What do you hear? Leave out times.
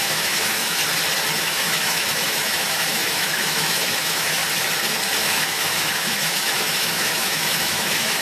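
Bathtub filling from its faucet: water running steadily from the tap into the tub.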